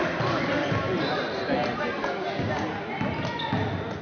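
Basketball dribbled on a hardwood gym floor, with sneakers squeaking and spectators' voices and calls filling a large gym.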